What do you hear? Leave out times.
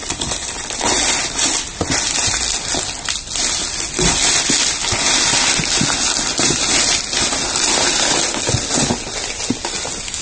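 Black plastic courier bag crinkling and rustling as it is pulled off a cardboard box, with irregular sharp crackles.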